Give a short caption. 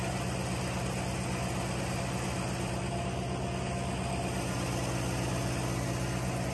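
Deere diesel engine of a cable puller running steadily.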